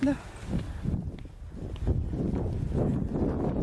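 Uneven low rumble of wind and handling noise on a handheld camera's microphone while walking outdoors, with a few faint footsteps.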